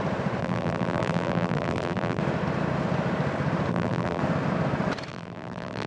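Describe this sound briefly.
Small single-cylinder petrol engines of rental go-karts running close by, a steady loud idle like a lawn mower.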